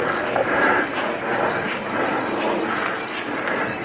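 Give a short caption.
Mountain bike riding over a dry dirt forest trail: tyre noise and the bike rattling.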